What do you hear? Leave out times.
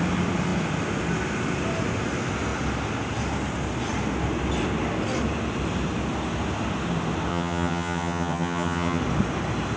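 2016 Nova Bus LFS city transit bus pulling away and driving past.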